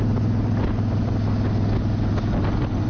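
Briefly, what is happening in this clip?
Cruiser motorcycle engines running steadily at road speed, with rushing air noise over them.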